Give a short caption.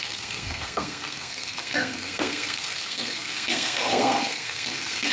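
Sliced onions sizzling in hot oil with chopped garlic in a metal pan, frying toward light brown.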